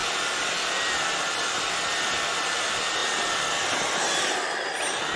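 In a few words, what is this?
power brush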